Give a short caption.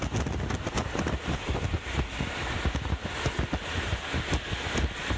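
Passenger train in motion.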